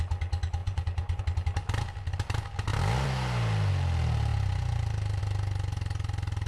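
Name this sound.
motorcycle engine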